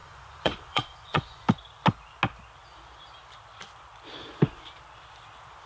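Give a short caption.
Hand axe chopping into a branch on a chopping stump.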